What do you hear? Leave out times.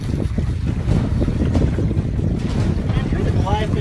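Wind buffeting the microphone on a small boat out on open water, a steady low rumble.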